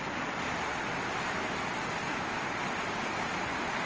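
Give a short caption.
Fast-flowing river water rushing through the dam, a steady noise.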